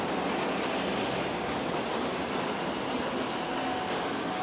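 Steady rumble and rattle of a moving vehicle, with a faint steady whine near the end.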